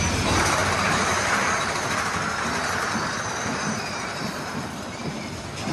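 Big Thunder Mountain Railroad mine-train roller coaster cars running along the track: a heavy low rumble that drops away about half a second in, then a steady rushing clatter of wheels on rail that slowly fades.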